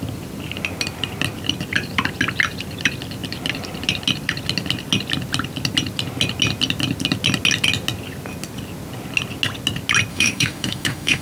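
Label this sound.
spoon and bowl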